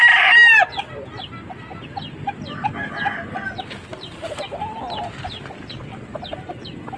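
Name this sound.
rooster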